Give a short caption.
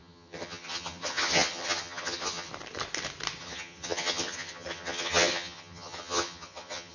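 Crinkly sealed wrapper packets from a Zuru Mini Brands capsule being pulled open and unfolded by hand.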